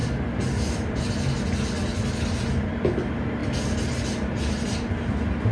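Felt-tip marker pen rubbing and squeaking across a square cardboard autograph board (shikishi) in a series of short strokes as a signature is written, over a steady low hum.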